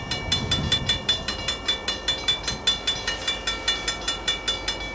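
Railroad grade-crossing warning bell ringing at about four strikes a second, each strike ringing with a few clear high tones, as a freight train approaches the crossing.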